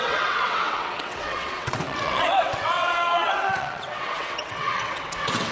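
Volleyball rally in a sports hall: the ball is struck sharply about two seconds in and again near the end, with players' shouts and calls in between.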